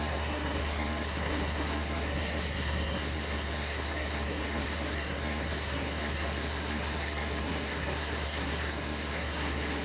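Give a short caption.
Cessna 152's four-cylinder Lycoming O-235 engine and propeller droning steadily in cruise, heard from inside the cockpit.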